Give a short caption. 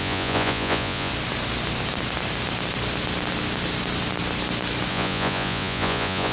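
Steady hiss of videotape recording noise with a faint low hum and scattered small clicks; no sound from the scene itself.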